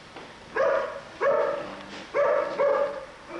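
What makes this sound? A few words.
dog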